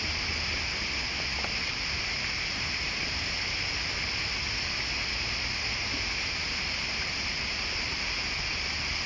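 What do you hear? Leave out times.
A steady chorus of insects makes a continuous high-pitched drone.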